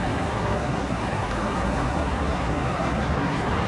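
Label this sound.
tram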